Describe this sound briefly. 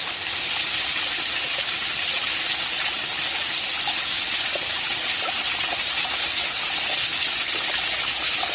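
Small waterfall splashing down a rock face, with a fish being rinsed and cleaned by hand in the falling water.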